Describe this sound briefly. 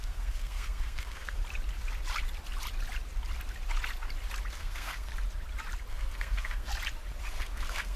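Water trickling and bubbling in a continuous irregular crackle, over a steady low hum.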